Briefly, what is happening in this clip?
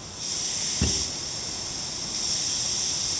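Compressed air hissing at a pneumatic pressure regulator as its control is turned up to raise the pressure.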